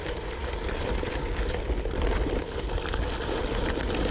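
Gravel bike rolling along a rough track: steady wind rumble on the camera's microphone with tyre noise, scattered clicks and rattles from stones and the bike, and a steady hum underneath.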